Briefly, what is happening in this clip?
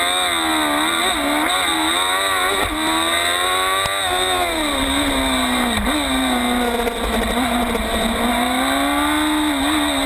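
Onboard sound of a 600cc sport bike's engine at a race start.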